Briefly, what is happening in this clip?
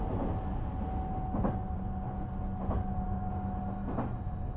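Running sound of a JR East E129-series electric train, motor car KuMoHa E128-114, at speed. A steady rumble carries a constant whine.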